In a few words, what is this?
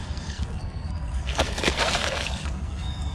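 fish splashing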